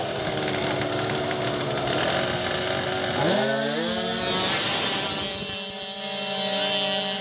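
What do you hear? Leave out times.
Two-stroke racing scooter engine revving hard: a steady buzz.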